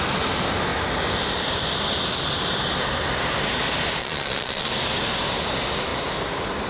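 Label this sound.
jet airliner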